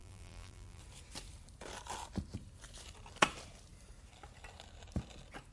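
Scraping and scattered clicks of a small notch trowel, scraping out the pail and then spreading freshly poured self-leveling urethane concrete across the floor. One sharp click about three and a half seconds in is the loudest, with another about five seconds in.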